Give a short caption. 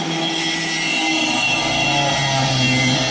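Angle grinder with a cutting disc running and cutting into a steel shovel blade: a steady motor whine over a hissing grind.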